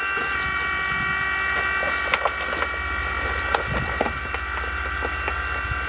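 AirDog II-4G 165 GPH electric lift pump running steadily as it primes a diesel fuel system, purging air out through its fuel and water-separator filters. It makes a steady whine of several pitches over a low hum, with a few faint clicks.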